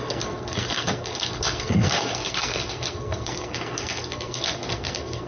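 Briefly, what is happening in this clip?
Trading cards handled and flipped through by hand: a run of quick, crisp clicks and rustles as cards slide over one another.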